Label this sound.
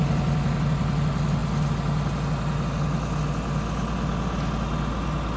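diesel engine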